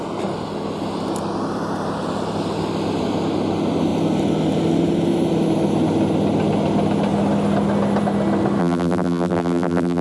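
Komatsu crawler bulldozer's diesel engine running steadily under load as it pushes a pile of coffee grounds, getting louder about three and a half seconds in as the machine comes close.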